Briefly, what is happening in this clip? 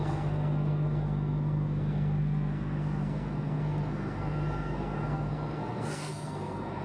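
Parked coach buses idling with a steady low engine hum.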